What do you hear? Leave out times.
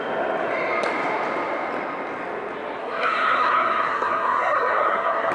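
Busy badminton hall.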